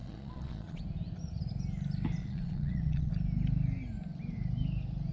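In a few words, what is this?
bird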